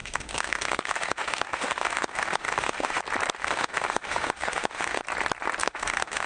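Audience applauding. The clapping starts about half a second in, just after the harp falls silent, and carries on thick and steady.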